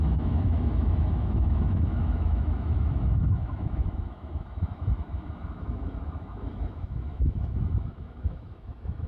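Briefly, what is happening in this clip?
Two-car Lint diesel train pulling away.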